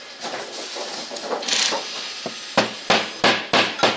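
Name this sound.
mallet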